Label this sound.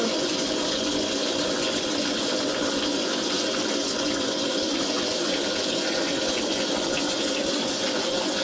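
running tap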